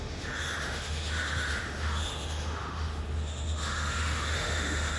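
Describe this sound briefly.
Crows cawing over and over, a long run of short calls, over a steady low hum.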